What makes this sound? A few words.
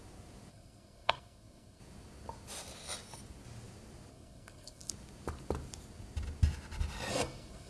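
kitchen utensils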